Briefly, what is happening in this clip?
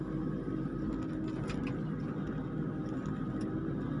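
Kubota KX91-3 mini excavator's diesel engine running steadily as its grapple grabs and shifts rubberwood logs. The logs knock and clatter against each other a few times.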